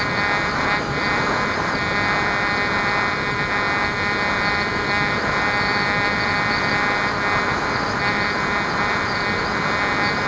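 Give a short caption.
Bixler foam RC plane's electric motor and pusher propeller running steadily in flight, heard from the onboard camera as a constant buzzing whine over the rush of air.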